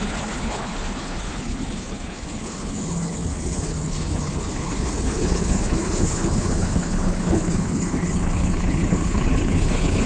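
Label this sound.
bus engine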